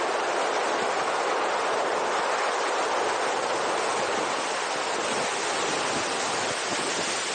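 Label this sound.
ocean waves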